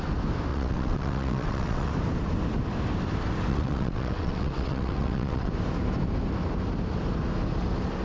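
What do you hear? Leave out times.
Steady road and wind noise of a car driving at motorway speed, with wind rushing over the microphone.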